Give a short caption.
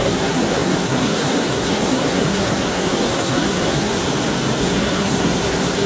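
Steady, even rushing cabin noise inside a McDonnell Douglas MD-80 airliner in flight: airflow over the fuselage blended with its tail-mounted jet engines.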